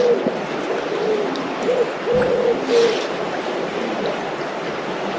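A bird's faint low calls, a few short notes in two groups, over a steady hiss of flowing river water.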